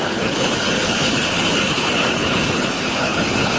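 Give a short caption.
W7 series Shinkansen train running into the platform and slowing, a steady rolling rumble under a whine that slowly falls in pitch.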